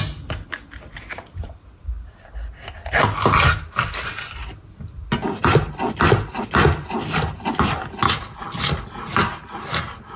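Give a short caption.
Chef's knife chopping bell pepper and cabbage on a wooden cutting board: runs of quick, irregular knocks with short pauses between them.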